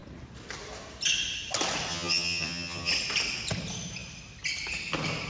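Badminton rally: several sharp racket strikes on the shuttlecock from about one and a half seconds in, mixed with high squeaks of court shoes on the wooden floor, in a large sports hall.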